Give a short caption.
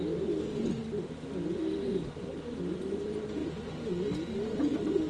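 Pouter pigeons cooing, many low coos overlapping one another with no pause.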